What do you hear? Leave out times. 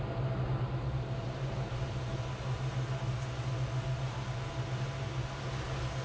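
Boat's twin outboard motors running steadily under way, a continuous low drone mixed with the rush of water and wind.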